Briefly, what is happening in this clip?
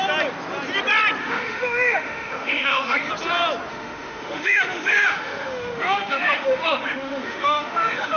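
Rugby players and touchline spectators shouting and calling across an open pitch, the words unclear, over a steady outdoor background hiss.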